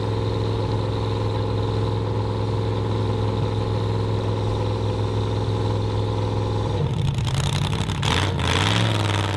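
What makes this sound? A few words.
race car engine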